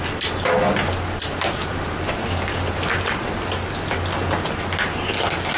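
Irregular soft clicks, cracks and squishy sounds of a seafood boil being eaten by hand: crawfish and king crab shells being pulled apart and the meat chewed.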